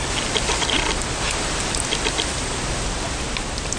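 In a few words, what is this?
kitten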